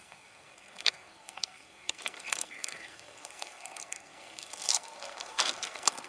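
Scattered small clicks and crunches of crushed-stone railway ballast being shifted as a hand digs among the stones beside the rail. The sounds are irregular and come in loose clusters, a little busier about four and a half to five and a half seconds in.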